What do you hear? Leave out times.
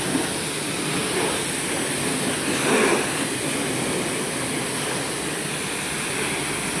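Electric high-pressure plunger washer pump running steadily, with the hiss of its water jet from the spray gun blasting a scooter's wheel and bodywork.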